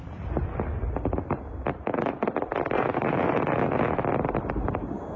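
12-inch twinkling kamuro crossette display shell bursting with a sharp bang, followed by a dense run of pops and cracks as the crossette stars split. The pops are thickest two to four seconds in and thin out near the end.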